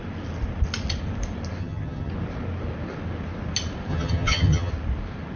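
Metal spoon and fork clinking against a ceramic soup bowl while eating, with short sharp clinks a little over half a second in and again around three and a half to four and a half seconds in, over a low steady hum.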